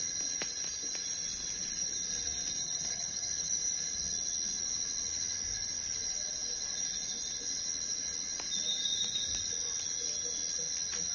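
Tropical rainforest insects droning in steady high-pitched tones, some pulsing, with scattered faint crackles from a small wood campfire.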